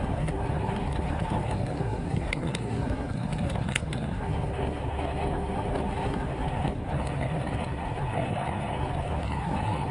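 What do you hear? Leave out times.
Steady wind noise buffeting the microphone of a camera mounted on a moving road bicycle, a loud, even rush with no engine note, with a few faint clicks.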